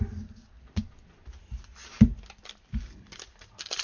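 A few dull thumps as cards and packs are handled on the table, the loudest about two seconds in. Near the end, the crinkle and tear of a cellophane-wrapped trading card pack being opened.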